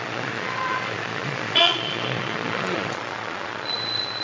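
City street traffic noise, with a short horn toot about two seconds in.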